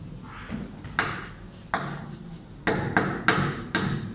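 Chalk on a blackboard: a string of sharp taps and short scratchy strokes as a word is written, about seven in all, irregularly spaced and coming closer together in the second half.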